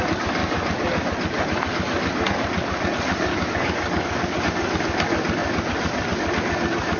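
Antique stationary engines running steadily, with a rapid, even beat and the clatter of their moving parts.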